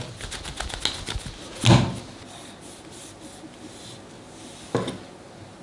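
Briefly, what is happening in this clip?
Dough being worked on a wooden tabletop.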